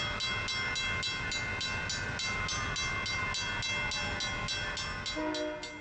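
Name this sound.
crossing bell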